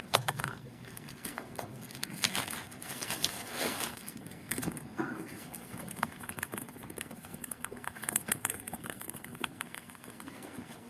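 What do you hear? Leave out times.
Plastic bag and paper slips crinkling and rustling as they are handled near a microphone, in scattered crackles and clicks.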